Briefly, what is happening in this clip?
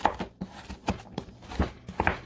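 Kitchen knife chopping through a slab of stacked raw bacon on a wooden cutting board: irregular knocks of the blade on the board.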